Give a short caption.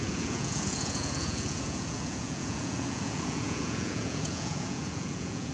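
Steady motorcycle engine and road traffic noise.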